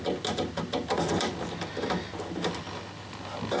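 Light clicks and taps of insulated spade crimp connectors being worked onto their tabs on the inverter's circuit board by hand. There is a quick run of small clicks in the first second and a half, then fainter scattered ones.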